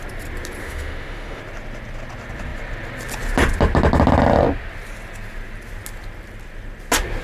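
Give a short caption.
Table saw running and cutting wood.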